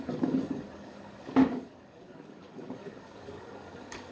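Room noise of a busy eating room: a steady background hiss with a faint murmur of voices, broken by one sharp, loud thump about one and a half seconds in.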